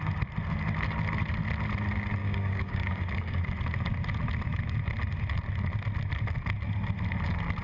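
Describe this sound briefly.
Suzuki SV650's 90-degree V-twin engine running hard under race load, its revs climbing and falling repeatedly as the bike accelerates and slows through the corners.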